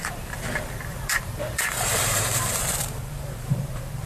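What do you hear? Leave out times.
Scattered small handling clicks.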